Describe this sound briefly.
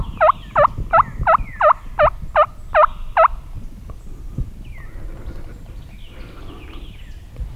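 Turkey yelping.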